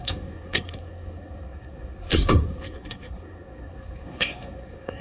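A few short metallic clinks and taps of hand tools being handled, the loudest a double clink about two and a half seconds in.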